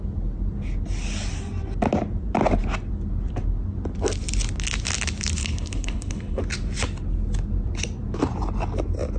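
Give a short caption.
Sunglasses packaging being handled and unwrapped.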